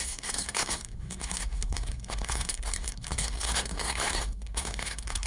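Clear plastic packaging crinkling and rustling as gloved hands unwrap a small roll of nail transfer foil from its bag. The crackle is irregular and goes on without a break.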